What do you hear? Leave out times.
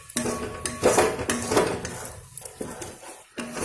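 Metal spatula scraping and clinking against a metal kadai in repeated irregular strokes, stirring thick masala paste as it is roasted.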